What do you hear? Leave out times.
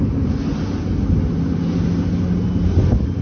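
X Shore electric boat accelerating at full throttle: water rushing along the hull and wind buffeting the microphone, growing steadily louder as speed builds.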